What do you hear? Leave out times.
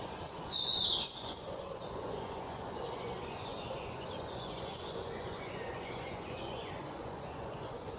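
Several birds calling in scrub and trees: short high chirps and fast rattling trills, repeated throughout, over a faint steady outdoor background hiss.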